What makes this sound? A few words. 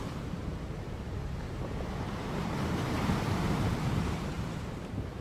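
ocean waves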